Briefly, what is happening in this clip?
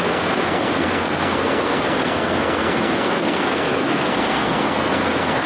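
Rough inlet water: waves and churning wash, with a steady low drone of boat engines underneath.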